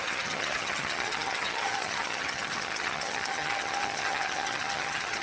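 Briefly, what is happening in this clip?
Audience applauding steadily, many hands clapping, as a figure skater finishes her programme.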